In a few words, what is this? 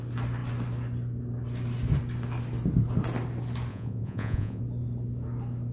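dog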